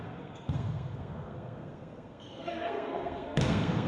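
A volleyball being struck during a rally in an echoing indoor gym: one hit about a second in, then a louder smack near the end. Players' voices shout during the last second and a half.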